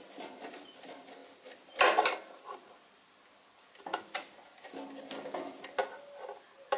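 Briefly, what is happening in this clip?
Screwdriver turning and fumbling at a screw inside a sheet-metal electrical control box: small metallic clicks and scrapes.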